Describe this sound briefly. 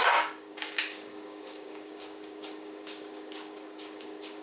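Ceramic mixing bowl knocking and scraping on a hard worktop while bread dough is worked in it and tipped out: a run of light knocks.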